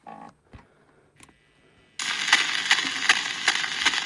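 A few faint knocks, then about two seconds in the hiss and crackle of a 1910 recording's surface noise comes in suddenly, with sharp clicks repeating about every half second.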